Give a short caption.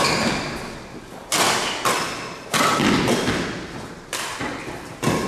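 Badminton rally.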